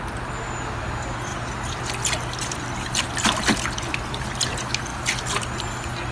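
Hot tub water trickling and lapping, with small splashes from feet moving on the submerged step, the loudest about three and a half seconds in, over a steady low hum.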